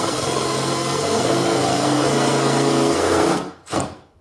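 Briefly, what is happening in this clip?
Milwaukee cordless drill-driver driving long screws into cabinet and wall blocking.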